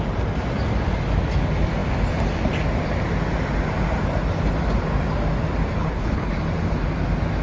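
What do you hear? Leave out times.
Downtown street traffic: a steady hum of vehicle engines and road noise.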